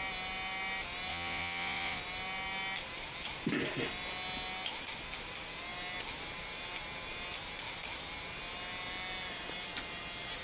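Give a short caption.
Electric rotary pet nail grinder running with a steady high whine whose pitch wavers a little.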